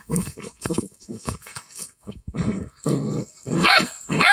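A mother dog and her puppy play-fighting: a run of short, low growls and snarls, then two loud, high barks near the end.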